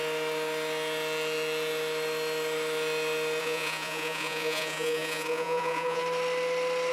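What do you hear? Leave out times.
DeWalt benchtop thickness planer running with a steady whine as a maple board is fed through, skimming off the old finish. The whine steps in pitch a few times.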